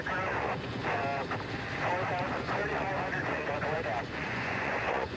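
Thin, muffled radio voice transmissions from the splashdown recovery communications, with short bursts of speech cut off above the middle range, over a steady background hum and hiss.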